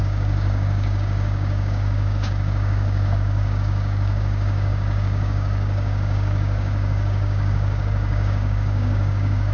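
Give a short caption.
Tractor engine running steadily, driving the backhoe's hydraulic pump through the PTO shaft while the backhoe digs a trench.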